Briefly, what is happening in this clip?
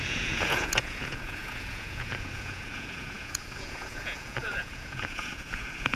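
Skis or snowboard sliding over packed snow.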